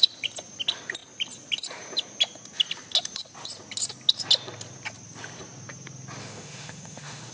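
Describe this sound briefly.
Newborn macaque crying.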